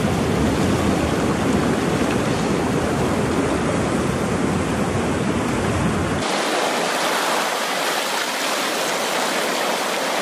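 Sea surf washing in among coastal rocks: a steady rush of water. Its deep rumble drops away about six and a half seconds in and returns near the end.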